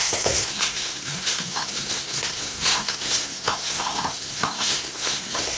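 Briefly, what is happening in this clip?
Vegetable fried rice sizzling in a kadai over a gas flame while a wooden spatula stirs and tosses it, with frequent short scrapes and knocks of the spatula against the pan.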